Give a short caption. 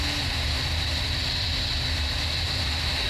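Honda CB400 Super Four motorcycle's inline-four engine running while the bike is ridden, with heavy wind noise on the microphone.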